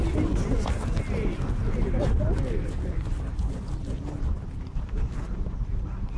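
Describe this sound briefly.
Footsteps of a group of young footballers jogging across a grass pitch, a run of soft irregular knocks, with indistinct voices in the background.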